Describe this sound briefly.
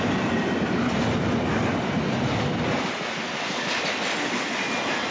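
Double-stack intermodal container train's well cars rolling past close by: a loud, steady rumble of steel wheels on the rails with occasional clicks.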